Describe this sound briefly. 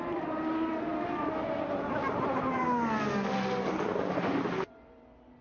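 IndyCar racing engines (turbocharged V6s) running at high revs as several cars race past, their pitch rising and falling.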